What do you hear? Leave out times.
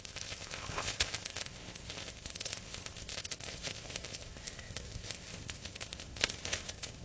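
A roaring wood campfire burning, its flames crackling and popping in a dense, irregular stream of sharp snaps.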